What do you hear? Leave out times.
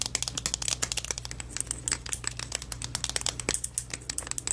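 Long fingernails tapping fast on plastic makeup packaging, a lipstick tube and a cosmetics bottle.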